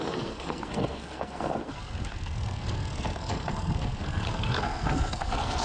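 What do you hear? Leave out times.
Fantic Integra 180 e-mountain bike riding down a loose rocky trail: tyres crunching over stones, with many sharp knocks and rattles from the bike and its handlebar bag.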